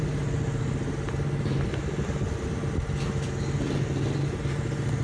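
Small motorcycle engine running steadily close by as the rider moves off.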